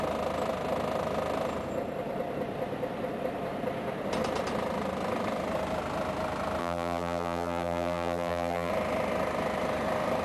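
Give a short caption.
Interior of a Scania CN113CLL city bus under way: the diesel engine runs with a steady whine through the moving cabin, mixed with road and tyre noise.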